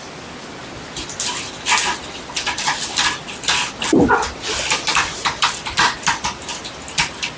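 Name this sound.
cat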